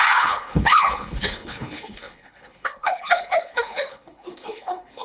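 A person startled by a scare: a sudden loud scream at the start and a rising cry about a second in, with two heavy thumps, then a few seconds of laughter.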